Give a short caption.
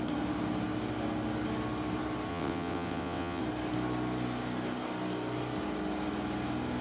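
Engine of a roofed pleasure boat running steadily under way, a continuous low hum with a rushing noise over it.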